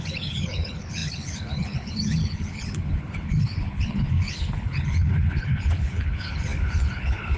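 Birds chirping over an uneven low rumble. From about two seconds in, a faint whine from an approaching Adelaide 4000 class electric train slowly falls in pitch as the train slows into the platform.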